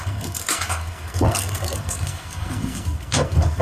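A steady low engine-like hum, with a few knocks: one about one and a half seconds in and two close together near the end.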